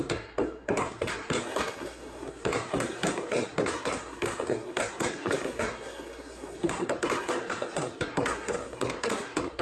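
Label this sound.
hockey stick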